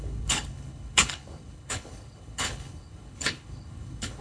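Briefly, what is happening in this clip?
Long-handled garden hoe working dry, grassy soil in a steady rhythm.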